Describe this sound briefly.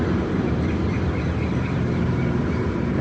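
Motor traffic going by.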